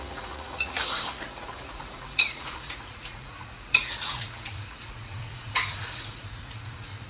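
A long-handled spatula stirring and scraping through chicken in soy-sauce gravy in a wok, knocking against the pan about every second and a half, over the bubbling of the gravy as it simmers.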